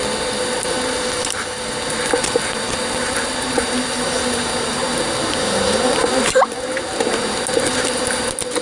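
Scattered sharp plastic clicks and light scraping as the body shell of a Roco BR 01 model steam locomotive is pressed and snapped onto its chassis by hand, over a faint steady hum.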